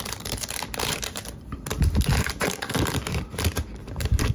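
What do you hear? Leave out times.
Wrapper of a 2020 Donruss Optic football card pack crinkling and tearing as it is pulled open by hand.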